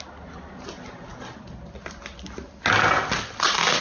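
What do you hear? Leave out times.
Plastic shipping bag crinkling as it is handled and turned over.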